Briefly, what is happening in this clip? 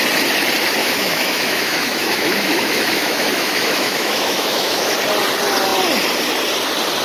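Fast-flowing mountain creek rushing over rocks in a steady, loud whitewater rush, running too high to ford.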